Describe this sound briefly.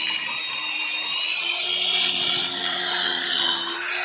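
A steady motor whine.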